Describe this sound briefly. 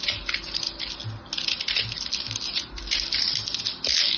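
Utility-knife blade scraping and carving into a ball of compressed, crushed soap, making dense, irregular crackly crunching as crumbs break off, with a few sharper snaps.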